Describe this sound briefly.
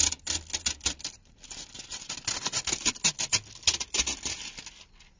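Old, badly bubbled window tint film being peeled by hand off a car's rear windscreen.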